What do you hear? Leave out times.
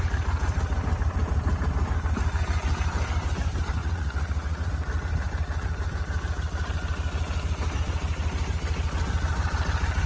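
1996 Kawasaki Vulcan 1500 Classic's water-cooled four-stroke V-twin idling steadily with an even low beat, an engine in good running order.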